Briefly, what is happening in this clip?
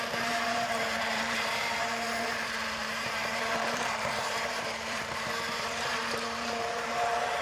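Electric hand blender running steadily in a pot of thick haleem, pureeing the stew of wheat, barley, lentils and meat. This is the blending (ghota) step that breaks the meat into fibres and gives haleem its stringy texture.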